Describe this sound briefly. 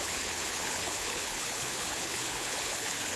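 Shallow river water flowing steadily, a constant rushing sound.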